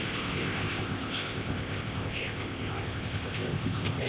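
Street traffic noise: a steady low vehicle engine hum under the chatter of a crowd out on the street.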